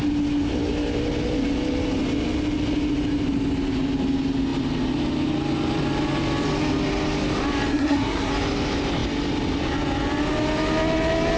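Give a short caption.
Sport motorcycle engine running steadily at road speed.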